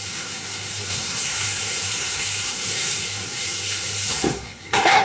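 A steady hiss of kitchen noise, then two short knocks of crockery near the end, the second louder.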